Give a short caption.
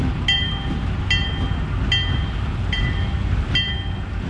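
Diesel-hauled passenger train rumbling past and fading away.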